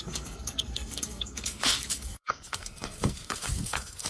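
Irregular light taps and clicks over a low rumble, with a brief dropout about halfway through.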